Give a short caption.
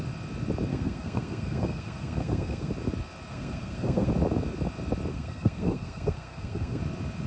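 Outdoor central air-conditioner condenser unit running: a steady hum from its compressor and condenser fan, with a faint steady high whine.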